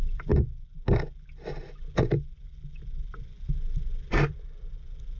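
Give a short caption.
Muffled underwater rumble picked up by a camera submerged in river water, broken by several sharp knocks as the camera housing is bumped.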